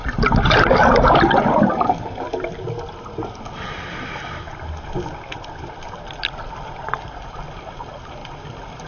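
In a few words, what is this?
scuba bubbles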